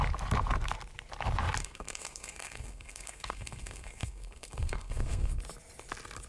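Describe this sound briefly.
Hands crushing and crumbling blocks of gym chalk in a bowl.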